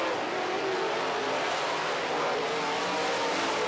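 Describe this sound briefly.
Several dirt modified race cars with V8 engines running laps together. Their engine notes overlap and rise and fall continuously as the cars go around the track.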